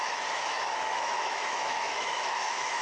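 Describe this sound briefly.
DB Class 401 ICE 1 high-speed train passing at 160 km/h.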